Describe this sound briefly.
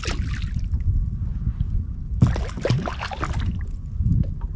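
A small barracuda on the line thrashing and splashing at the water's surface beside a kayak, in three bursts of splashing as it is grabbed by hand.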